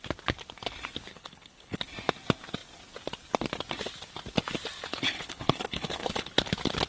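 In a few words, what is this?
wood fire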